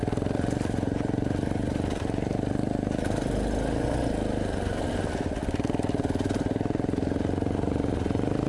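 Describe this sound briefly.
Trail motorcycle engine running at low speed on a rough dirt track, its note rising and falling with the throttle.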